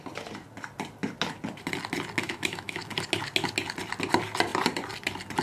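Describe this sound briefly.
Spoon beating egg and flour into a dumpling dough in a plastic bowl: rapid clicking and scraping strokes against the bowl.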